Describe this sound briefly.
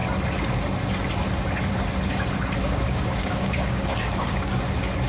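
Water steadily trickling and dripping, with faint scattered drips and a low steady hum underneath.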